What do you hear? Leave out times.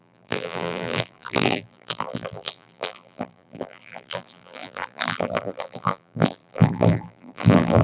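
Cardboard shipping case being opened and lifted off the boxes packed inside.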